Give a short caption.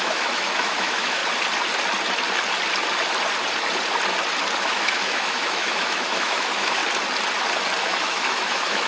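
Babbling brook running steadily, an even, unbroken rush and gurgle of water.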